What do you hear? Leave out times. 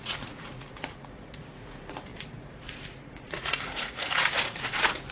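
Foil wrappers of 2019 Panini Prizm baseball hobby packs crinkling as the packs are handled.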